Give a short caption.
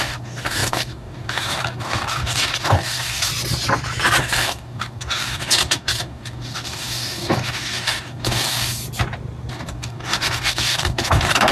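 Glossy magazine pages turned and smoothed by hand: irregular paper rustling and sliding, with sharper crackles as pages flip over.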